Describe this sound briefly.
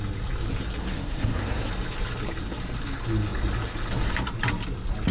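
Steady splashing of water draining from the steam locomotive's tanks.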